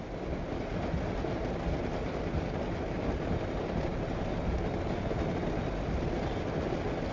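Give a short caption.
Steady road traffic noise.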